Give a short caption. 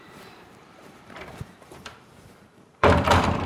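A few faint knocks and taps.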